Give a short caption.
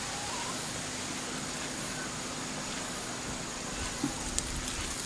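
Outdoor garden ambience: a steady hiss with a few faint short chirps and a handful of light ticks and rustles.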